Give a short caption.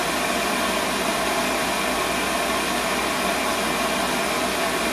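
Lopet propane glass-working burner with a concentrated flame, burning with a steady, unchanging hiss.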